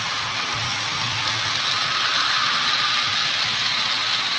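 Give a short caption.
HO scale model trains running on the layout.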